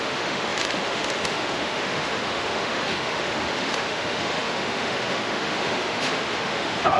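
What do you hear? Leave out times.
A mountain brook swollen with snowmelt and rain, its water rushing steadily.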